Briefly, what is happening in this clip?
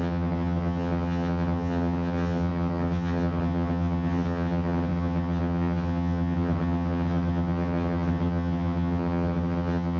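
Interior sound of a PESA Link (DB Class 633) diesel multiple unit running steadily: an even drone of engine and wheels on rail, with a faint steady whine above it.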